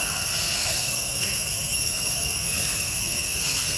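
ALCo WDG-3A diesel locomotive's 16-cylinder engine running with a steady low rumble as the train rolls slowly in. Over it is a continuous high-pitched buzz of insects.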